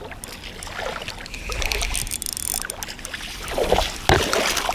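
Water splashing as a hooked flathead thrashes at the surface while it is brought in, with a single sharp knock a little after four seconds in.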